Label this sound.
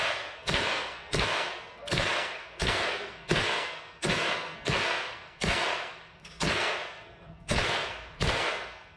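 rifle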